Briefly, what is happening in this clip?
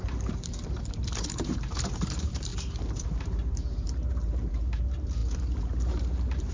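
Fishing boat under way while trolling: a steady low motor rumble with a haze of water and wind noise, broken by irregular knocks and splashes.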